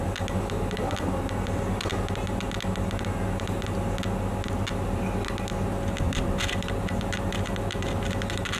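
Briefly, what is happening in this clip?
Small 8-ohm, 1.5-watt computer speaker crackling with many irregular clicks over a steady low hum, fed straight DC from a small solar cell with no audio signal. The crackle shows that the solar cell's current is reaching the speaker coil.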